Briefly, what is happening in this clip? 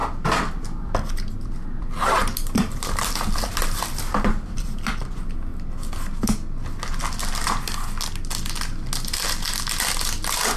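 The plastic wrap and cardboard of an Upper Deck Black Diamond hockey card box being torn open by hand: repeated tearing and crinkling in several bouts.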